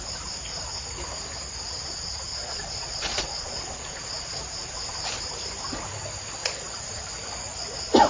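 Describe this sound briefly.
Insects chirring in a steady, pulsing high drone.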